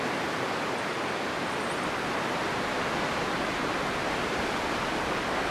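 Steady rush of Fukuroda Falls, a tall four-tiered waterfall partly frozen in winter, with water still falling over the ice.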